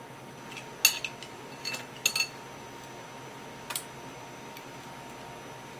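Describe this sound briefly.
Metal chopsticks clinking and tapping against a ceramic plate and crab shell: a scattering of sharp clinks with a brief ring.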